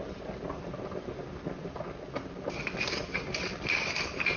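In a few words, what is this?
pepper mill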